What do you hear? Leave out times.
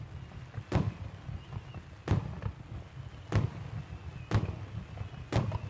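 Starmine fireworks display.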